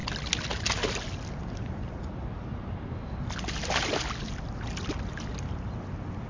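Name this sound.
fish splash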